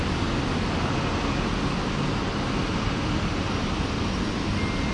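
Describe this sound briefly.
Curry puff (karipap) making machine and its air compressor running, a steady mechanical hum with hiss.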